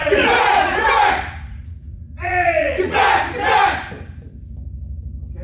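A group of baton trainees shouting together in unison twice, each shout in two quick parts with the pitch falling. A steady low hum runs underneath.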